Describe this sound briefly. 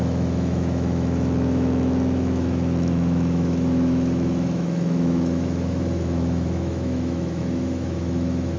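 Beechcraft Debonair's single piston engine and propeller running steadily at takeoff power, heard from inside the cabin through the takeoff roll and lift-off.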